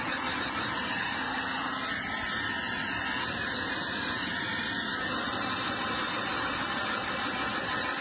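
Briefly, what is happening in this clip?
Water sloshing and small splashes with scattered clicks as a baby monkey is washed by hand in a sink basin.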